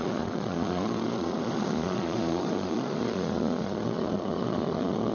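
Several racing go-karts' 5 hp Briggs & Stratton flathead (Raptor) engines running hard around a dirt oval, a steady, overlapping drone of small single-cylinder engines.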